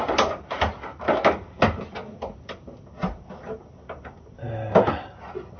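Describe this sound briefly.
Irregular clicks, knocks and scrapes of a screwdriver and the power cord being worked at the rear of an oscilloscope's case.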